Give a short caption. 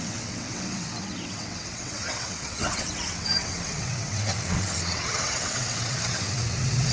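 Electric four-wheel-drive off-road RC buggies racing.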